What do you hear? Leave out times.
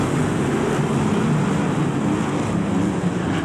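Several BriSCA F1 stock cars' V8 engines racing as a pack, loud throughout, their revs rising and falling as the cars lap the bends.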